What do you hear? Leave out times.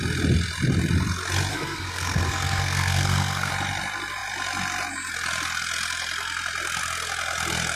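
Mahindra Arjun 555 DI Ultra-1 tractor's diesel engine running under load while pulling a cultivator through wet soil, held at about 1600 rpm.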